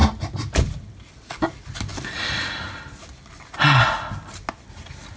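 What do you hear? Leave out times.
Playing cards sliding and clicking against each other as they are fanned out by hand.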